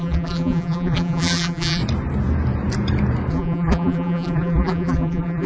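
Close-up chewing and mouth sounds of a man eating rice with braised pork belly and greens: frequent small wet clicks and smacks, with two brief hissy sounds about one and a half seconds in.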